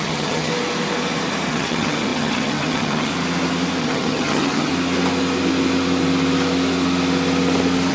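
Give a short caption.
Built-in blower fan of an airblown inflatable switching on and running steadily, a constant rush of air as the figure fills.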